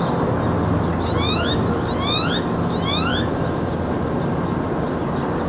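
Steady low outdoor background noise, with three short rising chirps about half a second in, each a quick upward squeak, evenly spaced under a second apart.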